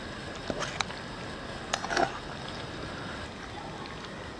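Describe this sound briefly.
Metal fork and aluminium pot clinking and scraping against a ceramic plate as pasta is scraped out: a few sharp clinks scattered through.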